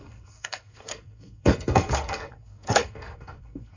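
Things being handled and put away: faint rustling, a cluster of knocks and clacks about two seconds in, and a sharp click about a second later.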